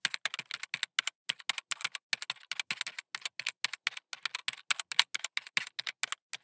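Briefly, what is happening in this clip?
Fine-tip pen tapping and scratching on sketchbook paper as it draws tiny circles.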